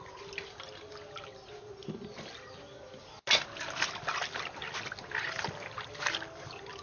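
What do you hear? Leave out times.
Water splashing and sloshing in a steel bowl as hands wash long beans and red chilies, with water streaming off as they are lifted out.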